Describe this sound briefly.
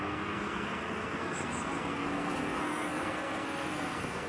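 Steady road-traffic noise mixed with the diesel engines of fire-brigade vehicles pulling out of the station yard on an alarm.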